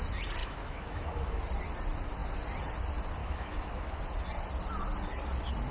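Crows cawing now and then over a steady high-pitched drone of insects, with a low steady rumble underneath.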